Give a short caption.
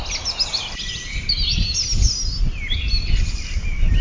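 Small birds chirping and calling, many short rising and falling notes.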